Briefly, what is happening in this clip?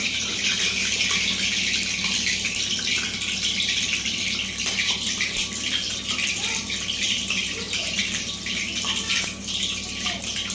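Pieces of dough deep-frying in hot oil in an aluminium kadai: a steady sizzle full of small crackles and pops.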